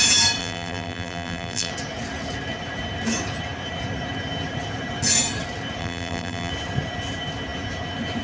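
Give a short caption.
Express train's LHB passenger coaches rolling past slowly, wheels squealing steadily against the rails.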